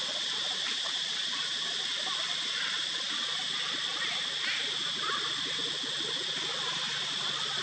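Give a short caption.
Steady outdoor tree-canopy ambience: a constant high-pitched insect drone over an even hiss, unchanging throughout.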